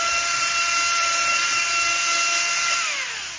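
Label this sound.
pole saw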